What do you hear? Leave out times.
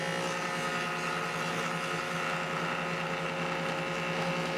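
Old Krumrein & Katz jointer running steadily, its three-knife cutter head giving a constant whine over the machine's hum.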